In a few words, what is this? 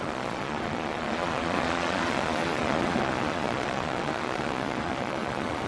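ocean waves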